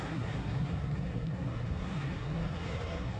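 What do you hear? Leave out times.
Lion Air Boeing 737-900ER's CFM56-7B jet engines running at high power during the takeoff roll: a steady, loud roar with a deep rumble underneath.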